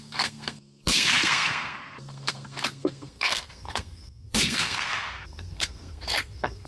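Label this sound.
rifle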